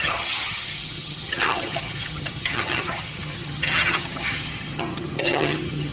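Duck pieces in curry paste sizzling in a large metal wok while a spatula stirs and scrapes the pan in several separate strokes.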